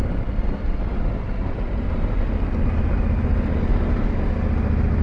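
Yamaha Ténéré 700's parallel-twin engine running steadily at low revs as the motorcycle rolls along, its note holding even from about one and a half seconds in.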